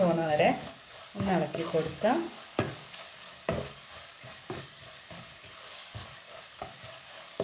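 Wooden spatula stirring and scraping an onion and spice masala around a wide pan while it fries in oil with a steady sizzle. The scraping strokes come roughly once a second.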